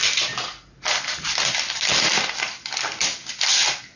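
Paper baking-powder sachet crinkling as it is handled, in several short rustling bursts, loudest about two seconds in.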